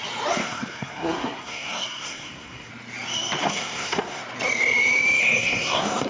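Radio-controlled monster truck running over ramps: a few knocks as it lands, then its motor whines up in pitch for about a second as it speeds away.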